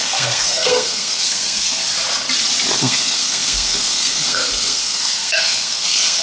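Food sizzling in a frying pan, a steady hiss, with a few light clinks of a utensil and a sharper click about five seconds in.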